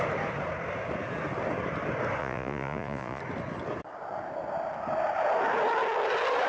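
Jet noise from a pair of Sukhoi Su-22 fighter-bombers, each with a single turbojet, flying a display pass. The sound breaks off suddenly about four seconds in, then comes back louder, with its pitch dipping and rising again as the jets go by.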